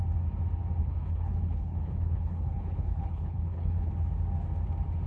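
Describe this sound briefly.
A passenger train running at speed, heard from inside the carriage.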